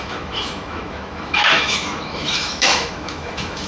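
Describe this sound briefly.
German Shepherd dog and puppy playing with balls on a tiled floor: a series of short, sharp knocks and scuffs.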